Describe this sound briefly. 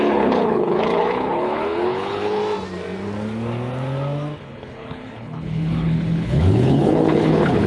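Performance car engines accelerating hard in a series of separate runs, each revving up and dropping back at every gear change.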